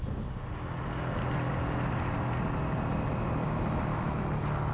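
Motor vehicle engine running steadily, a low hum under a rushing noise that picks up about a second in.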